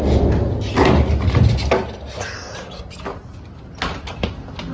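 Skateboard slamming down on the floor of a small steel elevator: one loud bang, then the wheels rumbling and rattling, with two more knocks about a second apart.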